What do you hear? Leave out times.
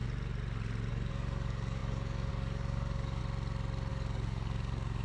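Ditch Witch trencher's engine running steadily.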